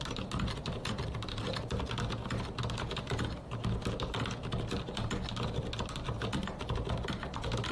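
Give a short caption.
Continuous fast typing on a Mars Pro Shooting Star mechanical keyboard with fully lubed silent red linear switches and PPS keycaps: a dense, unbroken stream of keystroke clacks.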